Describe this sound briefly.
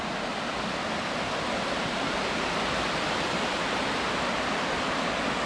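Rushing water of a river or waterfall: a steady, even hiss.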